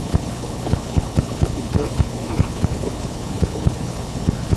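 Dull thumps of wrestlers' feet and bodies landing on a trampoline mat, irregular at about three a second, over a steady low hum.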